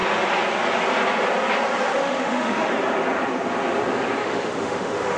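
Jet engine noise from the Red Arrows' formation of nine BAE Hawk T1 jets passing overhead: a steady rushing sound that eases slightly in the second half as they draw away.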